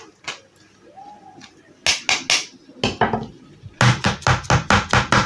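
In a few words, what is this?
spoon and sieve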